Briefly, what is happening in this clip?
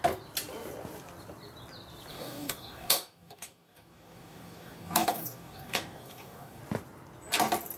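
A series of sharp metallic clunks and clicks from a Victory Empulse TT electric motorcycle's chain drivetrain and foot controls.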